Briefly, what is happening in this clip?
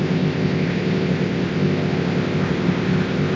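A straw-blowing bale chopper and the engine driving it running steadily under load, shredding straw and blowing it out the spout.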